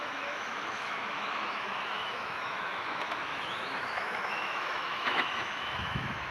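Radio-controlled model trucks racing around a track, their motors whining and rising and falling in pitch as they speed up and slow down. A few low thumps come near the end.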